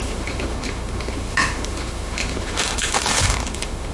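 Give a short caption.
Close-miked chewing and mouth sounds of one person eating.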